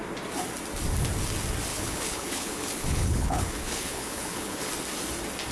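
Chopped onions, green chillies and freshly added curry leaves sizzling in hot oil in a nonstick pan, stirred with a wooden spatula, with a couple of soft low knocks from the stirring.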